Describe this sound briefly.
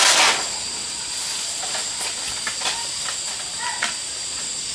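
Insects trilling steadily at a high pitch, with a few sharp knocks of bamboo poles.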